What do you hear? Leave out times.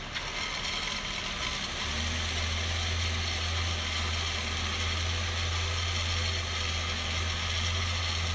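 Vibrating concrete screed running as it is drawn across a freshly poured slab.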